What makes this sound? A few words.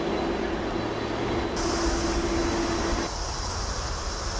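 jet engine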